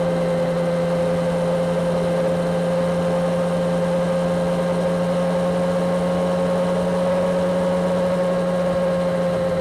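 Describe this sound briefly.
Yamaha MT-09's three-cylinder engine running at a steady cruise.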